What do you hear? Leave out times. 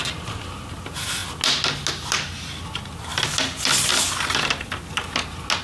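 Plastic retainer clips of a laptop LCD bezel popping loose one after another as the bezel is worked off the display by hand: irregular sharp clicks and snaps, with short stretches of plastic rubbing between them.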